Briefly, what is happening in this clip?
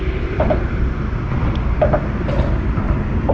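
Kayak being paddled.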